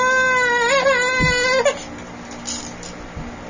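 A baby's long, high vocal "aaah", held at a steady pitch for about two seconds with a brief wobble partway through.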